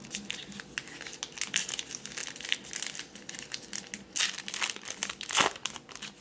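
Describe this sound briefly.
Foil trading-card pack wrapper being torn open and crinkled by hand.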